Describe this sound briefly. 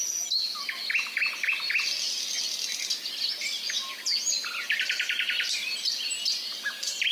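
Many birds chirping and calling together.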